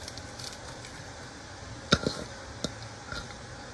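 Sliced raw onions being tipped and pushed by hand from a plastic bowl into an enamelled pot of shredded cooked fish. There are a few light knocks of the bowl on the pot, the sharpest just over two seconds in, over a steady low background hum.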